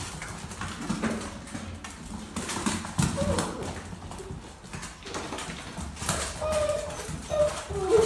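Dogo Argentino puppies' claws clicking and paws tapping on a hard plank floor as several of them walk and scamper about.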